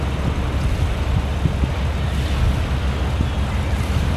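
Low, steady rumble of a large car ferry's engines as the vessel passes close by.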